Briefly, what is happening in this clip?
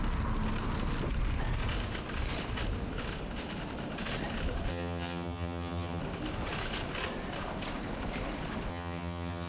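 A small red SEAT car drives past close by.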